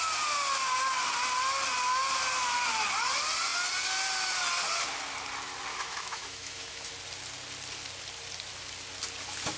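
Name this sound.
electric chainsaw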